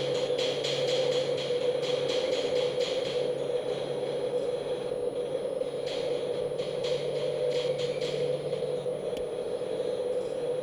Interior Windmill, Zoom H6 with piezo…